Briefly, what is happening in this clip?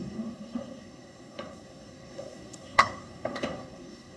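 Wire rotisserie rack being fitted into a convection microwave oven: scattered light metal clinks and taps as it knocks against the oven's metal interior.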